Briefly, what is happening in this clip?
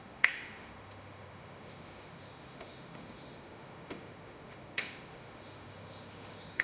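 Plastic push-in trim clips being set and pressed into a car's plastic cowl panel: about half a dozen sharp plastic clicks and snaps at irregular intervals.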